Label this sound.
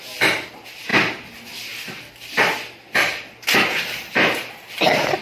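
hand tool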